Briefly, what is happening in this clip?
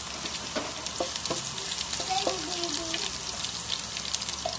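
Chopped garlic frying in hot oil in a pan: a steady sizzle with many small crackles.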